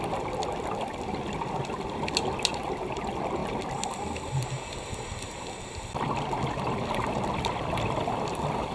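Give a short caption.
Scuba diver breathing through a regulator underwater.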